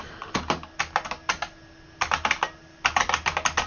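Computer keyboard being typed on: quick keystroke clicks in three short runs, with brief pauses between them.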